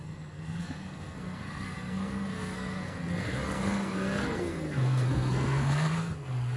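Off-road 4x4's engine working under load, holding a steady pitch and then dropping lower and getting louder about five seconds in.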